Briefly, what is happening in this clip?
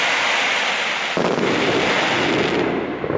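Fireworks display.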